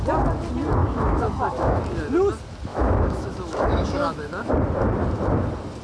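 Distant BM-21 Grad multiple rocket launcher fire: a rolling series of low rumbling booms about a second apart, like continuous thunder.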